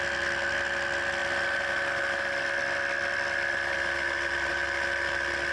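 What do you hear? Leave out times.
Paramotor engine and propeller running steadily at cruise power in flight, a constant drone with a strong high whine and no change in pitch.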